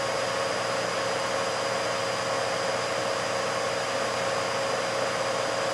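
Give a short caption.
Upright vacuum cleaner running steadily: a constant motor whine over a rush of air, with no change in speed.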